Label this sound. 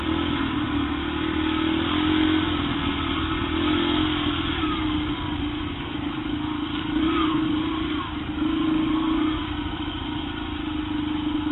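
dirt bike engine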